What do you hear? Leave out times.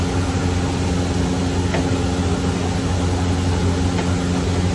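A steady mechanical hum, like a kitchen fan or appliance motor, with a few light clacks of a wooden spatula against a pan of simmering vegetables as they are stirred.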